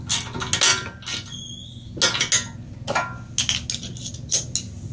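Box wrench and Allen key clinking and clicking on the steel torque-arm bolt of an electric trike's rear axle as it is tightened: a string of irregular sharp metal clicks, the loudest about a second in, with a short high ring in the middle.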